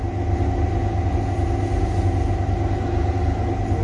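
Steady low machine hum, unchanged throughout.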